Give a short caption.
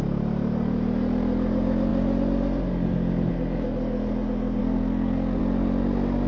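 Benelli TRK 702 X's parallel-twin engine under way, its revs climbing and dropping several times as the bike accelerates and eases off through curves.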